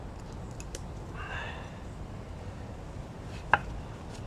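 Knife tip levered in dry oak heartwood: a few faint, sharp clicks and a brief creak as the wood fibres give under the pry. The clearest is a sharp click a little before the four-second mark, followed by a duller knock.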